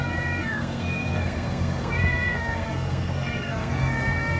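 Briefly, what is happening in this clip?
Stray cats meowing over and over for food: long drawn-out calls that mostly fall in pitch, some overlapping from more than one cat. A steady low rumble runs underneath.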